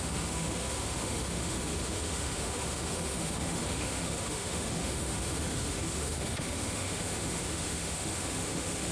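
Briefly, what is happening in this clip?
Engine of a miniature-railway locomotive built as a Class 31 running steadily, heard from its cab, with a steady high hiss over it.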